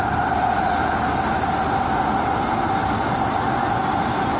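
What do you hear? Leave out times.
Los Angeles Metro C Line light-rail car heard from inside while running at speed.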